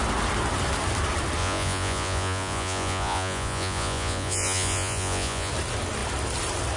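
Steady hiss of rain falling, briefly brighter and louder about halfway through, over a low rumble.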